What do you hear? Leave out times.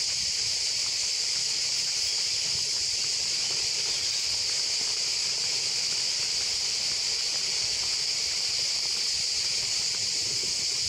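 Cicadas singing in a loud, steady chorus that never breaks.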